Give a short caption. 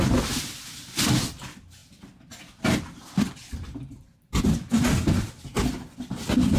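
Irregular handling noises: short rustles, scrapes and light knocks coming in bursts with brief gaps between them.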